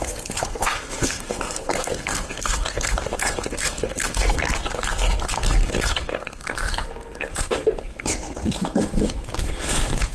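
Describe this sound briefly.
A dog chewing and smacking on soft slices of cooked meat, close up: a dense, irregular run of short clicks and smacks from its mouth.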